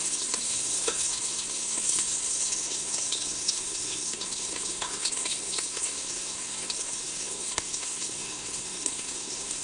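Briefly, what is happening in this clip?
Sliced onions sizzling in hot oil, being lightly fried: a steady high hiss full of fine crackles, stirred now and then with a spatula.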